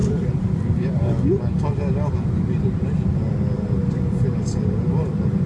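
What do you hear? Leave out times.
Steady low rumble inside an airliner cabin as the plane taxis, with a faint murmur of passengers talking.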